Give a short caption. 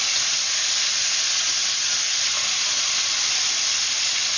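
Tambakol (tuna) fillet, sliced open daing-style, frying in a pan of hot cooking oil.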